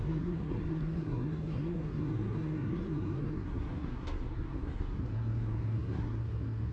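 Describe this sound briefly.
LS-swapped V8 engine heard from inside the car, running steadily on the road.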